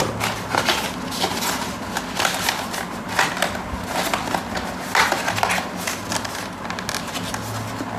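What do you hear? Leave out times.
A small cardboard product box and its paper inserts being handled and opened by hand: irregular taps, scrapes and rustles.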